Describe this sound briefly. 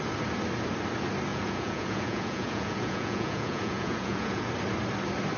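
Large Champion commercial dishwashing machine running, a loud steady wash noise with a constant motor hum.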